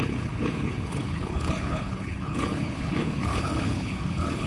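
Several dirt-bike engines running together, a dense steady rumble of motorcycles waiting at the line.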